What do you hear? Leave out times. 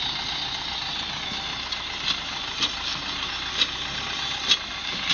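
Ursus 914 tractor's diesel engine running as it pulls a slurry tanker.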